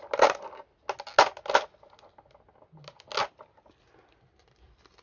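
Clear plastic packaging around figure parts crinkling as it is handled, in several short rustling bursts, the loudest in the first two seconds.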